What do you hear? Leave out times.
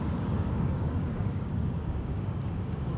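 Steady, low road and engine rumble of a moving car, heard from inside the cabin.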